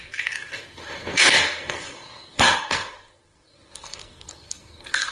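Eggshells being cracked and broken open by hand over a glass measuring jug: a crackly crunch about one and a half seconds in, two sharp knocks close together about a second later, and a few smaller clicks near the end.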